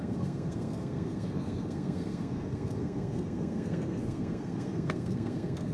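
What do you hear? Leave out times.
Steady low rumble of an Airbus A330's engines and airflow heard inside the passenger cabin during the landing approach.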